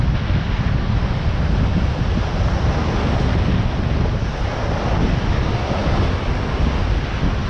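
Wind buffeting the microphone over the steady wash of surf breaking on a sandy beach.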